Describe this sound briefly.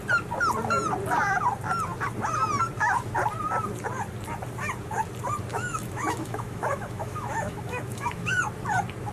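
A litter of 13-day-old White Swiss Shepherd puppies whimpering and squeaking almost without pause, many short high-pitched cries overlapping.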